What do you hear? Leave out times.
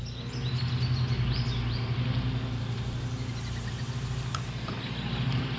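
A steady low engine hum runs through.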